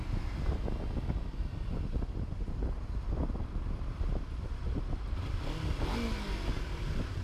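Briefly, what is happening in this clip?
Kawasaki Ninja 300's parallel-twin engine running as the motorcycle rolls slowly through city traffic, with a steady low rumble and a few brief rises in revs.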